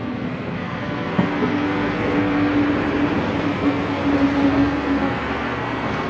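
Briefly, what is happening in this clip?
Engine drone of a passing motor vehicle.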